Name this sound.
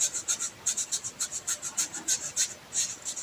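cloth rubbing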